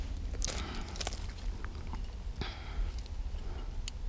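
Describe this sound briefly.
Sharp metal clicks and clinks of carabiners and a figure-eight rappel device being handled at a climbing harness while the rope is rigged for a rappel, with brief rustling of rope and gear.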